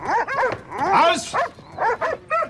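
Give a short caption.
A car approaches over a farm yard.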